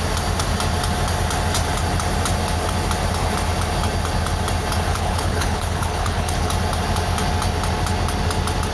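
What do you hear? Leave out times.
Diesel locomotive engine (Nickel Plate 901) idling with a steady, even throb.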